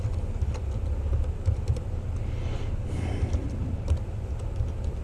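Computer keyboard being typed on: an irregular run of light key clicks as text is entered.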